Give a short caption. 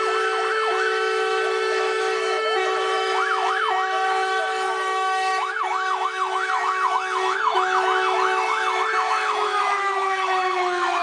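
Fire engine sirens sounding together: a rapid yelping warble over a steady siren wail.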